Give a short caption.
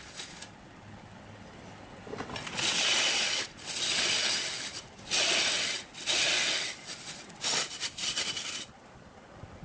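Long-handled cutting tool shaving a large spinning log on a wood lathe, a rasping scrape with rapid fine clicks of chips tearing off.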